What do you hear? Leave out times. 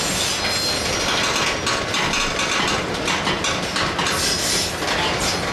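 Covered hopper cars of a freight train rolling past close by: a steady rumble and clatter of steel wheels on the rails.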